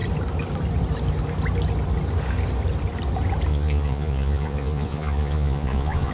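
Water burbling and lapping along the bow of a narrowboat under way, over a low steady rumble.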